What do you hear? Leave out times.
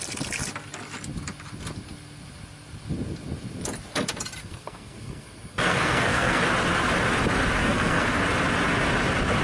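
Water trickling out of a jon boat's drain hole onto the grass, with a few light clicks.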